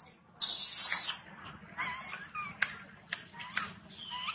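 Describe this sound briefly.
Baby macaque giving short squeaky, chirping cries that slide up and down in pitch, among scattered clicks.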